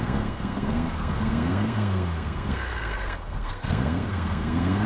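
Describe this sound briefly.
Carbureted engine catching and running, its pitch rising and falling again and again as it revs rather than settling to a steady idle. Its idle and main jets are suspected of being partly blocked with gum.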